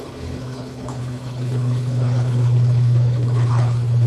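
A steady low mechanical hum that swells about one and a half seconds in and eases off near the end, with a few faint scrapes of a metal spatula stirring okra in a steel pan.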